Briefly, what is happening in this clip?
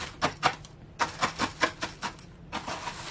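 Wooden spoon scooping baked oat granola off parchment paper: a quick run of crisp clicks and taps.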